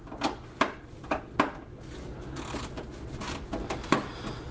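Irregular sharp metallic knocks and clinks, about half a dozen, with a scraping rattle between them: tools and loose metal parts being handled under a car during heat-shield removal.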